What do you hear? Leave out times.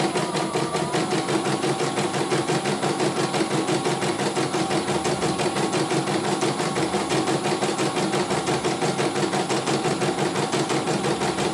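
CNY E900 computerized embroidery machine stitching a design, its needle running at a rapid, even rate without pause.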